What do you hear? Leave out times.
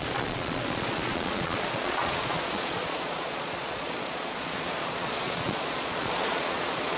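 Hurricane wind and heavy rain: a steady rushing noise.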